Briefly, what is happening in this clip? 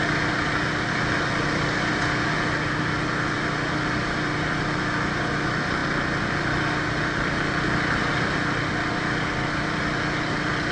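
Pressure washer engine and pump running steadily, a constant hum with a steady hiss of high-pressure water from a surface cleaner working the concrete.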